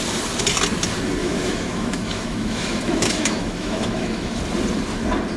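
Freight train cars rolling past at close range: a steady rumble of wheels on rail, with scattered clanks and a few brief high-pitched squeaks.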